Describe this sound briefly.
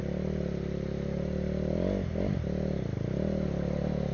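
Yamaha two-stroke dirt bike engine running while the bike stands still.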